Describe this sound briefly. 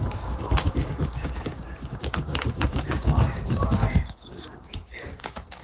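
Sheets of paper being handled and folded by hand.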